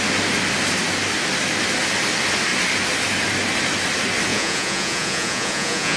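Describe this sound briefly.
Stainless steel drum nut frying machine: oil sizzling around a batch of frying nuts over a steady electrical hum.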